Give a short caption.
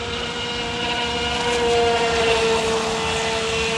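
Proboat StealthWake 23-inch deep-V RC boat's brushed electric motor whining as it runs on a 2S LiPo pack.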